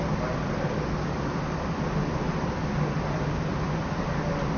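New Orleans Canal Street streetcar running along the line, heard from on board: a steady hum and rumble of the car's motors and wheels on the rails.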